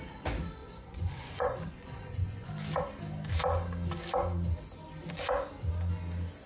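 A gyuto chef's knife of Apex Ultra steel chopping red onion on a wooden cutting board. The blade knocks against the board at an uneven pace, with about five sharp, loud chops among softer ones.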